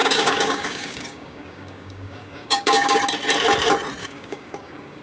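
A metal spoon scraping and clanking inside a pressure cooker as cooked bottle-gourd sabzi is scooped out. There are two bouts of scraping, each about a second and a half long with a metallic ring, the first at the start and the second about two and a half seconds in.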